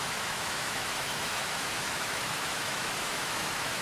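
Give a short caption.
Waterfall: a steady rush of water falling over rock ledges and splashing into a pool, its sound shifting a few times between falls.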